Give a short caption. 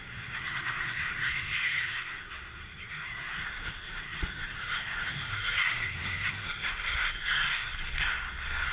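Hyundai sedan's engine revving up and falling back again and again, over a steady hiss of tyres spinning and sliding on packed snow and ice and throwing up snow.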